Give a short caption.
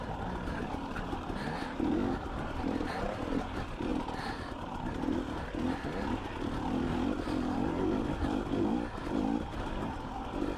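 Dirt bike engine heard close up from the rider, revving up and down unevenly with the throttle while riding over rock and sand.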